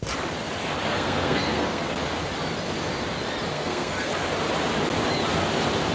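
Steady rush of sea surf with wind, cutting in suddenly a moment in.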